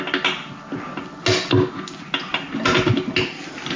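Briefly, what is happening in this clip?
Gear shafts and gears of a Ducati Monster 659 gearbox clicking and clinking as they are moved and turned by hand in the open crankcase half. Irregular clicks and knocks with a few sharper ones. The shafts do not feel right to the mechanic, who is checking them.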